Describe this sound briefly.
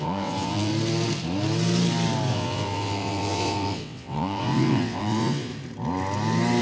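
A motor engine running and revving up and down repeatedly over a steady lower drone.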